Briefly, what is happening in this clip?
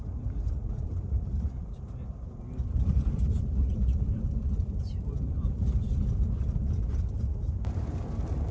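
Car cabin road noise while driving.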